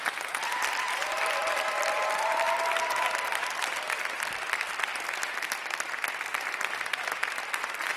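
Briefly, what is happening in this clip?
Audience applauding, starting suddenly and holding steady.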